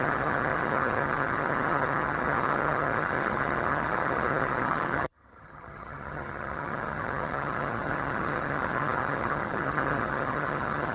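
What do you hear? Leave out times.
Steady road noise inside a moving car at highway speed.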